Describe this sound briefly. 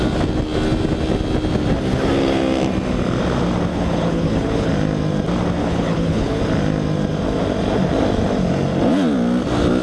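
Yamaha enduro dirt bike's engine running under way, rising and falling in pitch as it is ridden through the gears.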